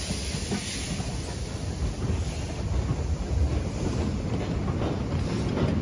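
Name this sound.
steam locomotive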